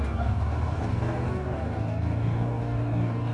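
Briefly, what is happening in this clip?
The 250 cc single-cylinder engine of a Zongshen RX3 (KTNS RS3) adventure motorcycle running under way, its revs rising and falling with the throttle.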